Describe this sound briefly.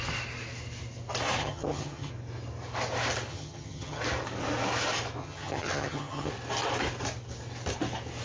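Cardboard record mailer being opened and handled by hand: irregular rustling, scraping and light knocks of cardboard as the LP is worked out of the packing.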